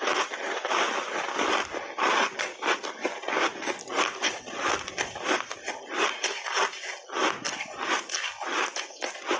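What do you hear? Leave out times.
Ice being bitten and chewed.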